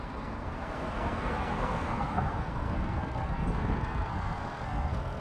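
Steady rumble of road and wind noise from a moving vehicle, with a brief click or knock near the end.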